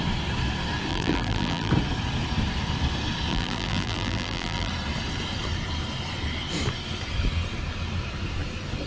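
The narrow-gauge steam locomotive Palmerston running away down the line, a steady rumble that grows slightly quieter as it recedes, with a few faint clicks.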